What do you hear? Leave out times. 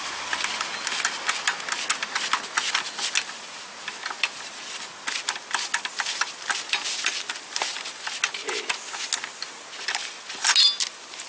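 Socket ratchet clicking in short irregular runs while a wheel lug nut is worked loose.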